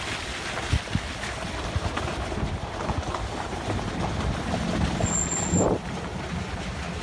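Wind buffeting the phone's microphone over the low, steady running of the Mitsubishi L200 pickup's engine, with a short hum about five seconds in.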